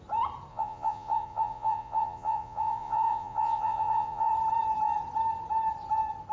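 Zebra dove (perkutut) singing: after a short pause, a fast run of short, clear coos, about three to four a second, that later run together into a rolling trill.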